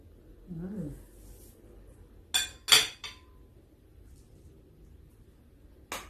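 Tableware clinks during a meal: two or three sharp clicks about two and a half seconds in, one leaving a brief ring, and another click near the end. A short low hum of the eater's voice comes about half a second in.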